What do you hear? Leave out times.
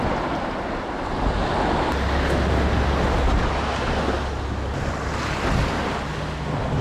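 Small waves washing on a pebble shoreline.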